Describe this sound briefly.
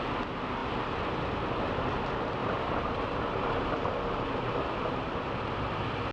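Steady rushing noise of a thunderstorm, rain and wind together, with no distinct thunderclap.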